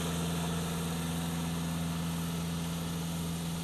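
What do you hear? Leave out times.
Road roller's engine running steadily at a constant pitch.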